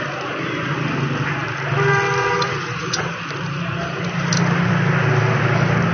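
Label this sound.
ambient noise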